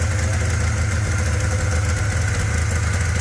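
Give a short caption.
Polaris XLT three-cylinder two-stroke snowmobile engine, warm and just started, idling steadily at a fast idle of about 2000 RPM. Its three carburetors are slightly out of balance, with the PTO-side carb pulling more vacuum because its slide is set too low.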